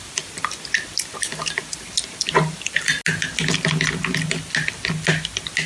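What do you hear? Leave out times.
Plastic spoon whisking diluted liquid hand wash in a glass bowl, clicking rapidly and irregularly against the glass as the liquid is worked into a lather.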